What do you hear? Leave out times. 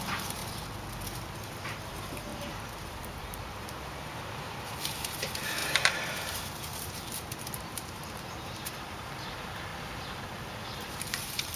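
Someone blowing into a smouldering pine-needle tinder bundle to coax an ember into flame.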